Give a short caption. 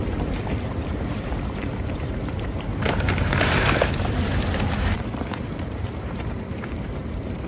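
Steady rain falling.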